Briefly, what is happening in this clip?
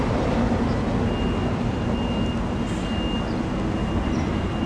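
Road traffic passing close by.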